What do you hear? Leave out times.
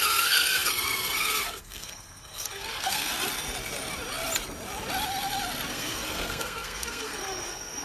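Electric motor and gear whine of a radio-controlled scale crawler truck, wavering in pitch with the throttle as it crawls over roots and rocks.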